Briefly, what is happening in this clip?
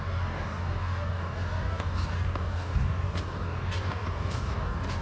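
Pickup truck engines running as the trucks plow snow.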